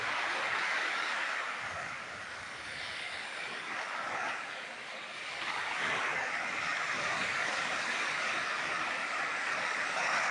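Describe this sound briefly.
Ocean surf breaking and washing up a sandy beach.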